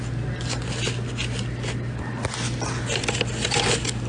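Light clicks and rustles of plastic grille pieces being handled and pushed into place, with a sharper click or two near the end, over a steady low hum.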